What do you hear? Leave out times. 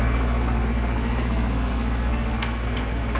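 Compact tractor engine running at a steady speed while towing a kinetic log splitter.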